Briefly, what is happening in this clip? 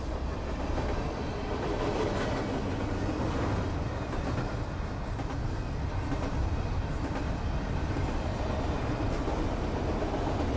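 Freight cars of a long mixed manifest train rolling past: a boxcar, a tank car and a string of autorack cars. A steady rumble of steel wheels on the rails.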